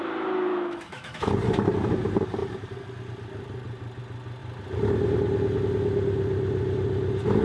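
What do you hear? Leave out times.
Aston Martin V12 Vantage S Roadster's V12 accelerating away, its revs climbing again and again through the gears.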